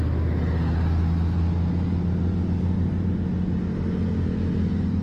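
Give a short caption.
Heavy truck's diesel engine running past at close range, a steady low drone that eases off slightly as it moves away, with small motorcycles going by behind it.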